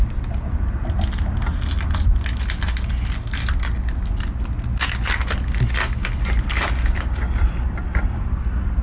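Crinkling and crackling of a baseball card pack wrapper being torn open and handled, with a thick run of sharp crackles in the middle seconds.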